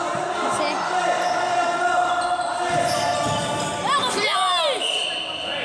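Basketball game in a sports hall: the ball bouncing on the court amid players' and onlookers' voices, with a quick run of shoe squeaks on the floor about four seconds in.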